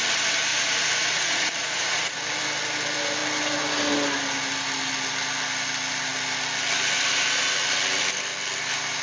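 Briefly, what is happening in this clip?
Excello milling machine running.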